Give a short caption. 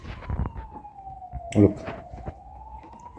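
A faint siren wailing slowly up and down, with small clicks from hands working the sewing machine's thread guide.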